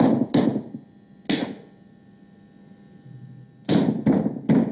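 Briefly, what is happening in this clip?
Eight knocks as a plastic paint tub is struck down onto a thick, paint-laden surface on a metal-topped table.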